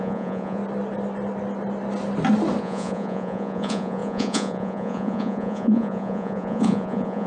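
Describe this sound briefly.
Steady low electrical hum throughout.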